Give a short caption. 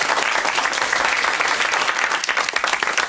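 Studio audience applauding: a dense, steady run of many hands clapping.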